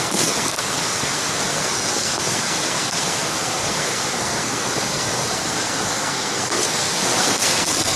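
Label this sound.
footsteps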